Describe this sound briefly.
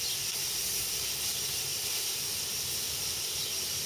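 Peppers sizzling in hot oil in a stainless steel sauté pan while a spoon stirs them.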